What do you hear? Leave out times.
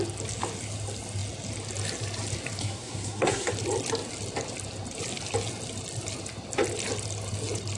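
A spoon stirring thick, creamy risotto in a saucepan.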